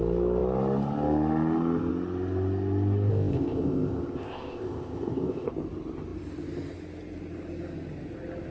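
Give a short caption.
Volkswagen Golf 7 R's turbocharged four-cylinder engine pulling away.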